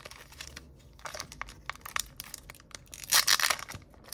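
Foil booster-pack wrapper being crinkled and torn open by hand: quick crackles, then a louder rip about three seconds in as the top strip tears away.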